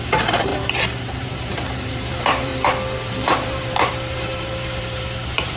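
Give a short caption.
Wooden spatula stirring shrimp and vegetables in a nonstick wok, scraping and knocking against the pan.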